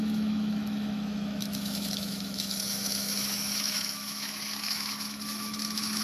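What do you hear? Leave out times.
John Deere 333G compact track loader with an MH60C forestry mulching head running steadily at high engine speed while the mulcher chews into brush, with scattered cracks of wood and one sharp crack late on. Its backup alarm beeps in three spells.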